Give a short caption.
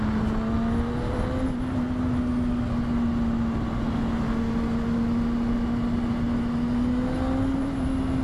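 2010 Kawasaki ZX-6R 600cc inline-four engine running at a steady cruising pace, its pitch holding nearly level with a couple of slight rises. A constant rush of wind and road noise runs beneath it.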